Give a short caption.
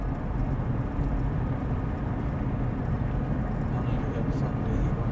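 Steady low rumble inside a running car's cabin.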